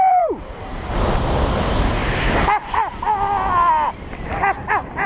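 Air rushing over the microphone in flight under a paraglider, a steady wind noise, with short wordless voice calls over it: one at the start and several more in quick succession in the second half.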